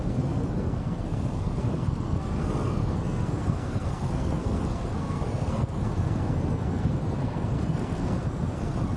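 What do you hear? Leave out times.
Steady rush of airflow buffeting the microphone of a camera mounted on a hang glider's wing in flight.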